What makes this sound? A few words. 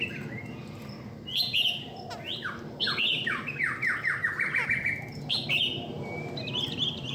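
laughingthrush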